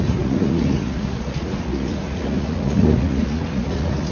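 Steady rain coming down pretty good but not pouring, a continuous hiss with a deep rumble underneath and a few scattered drop ticks.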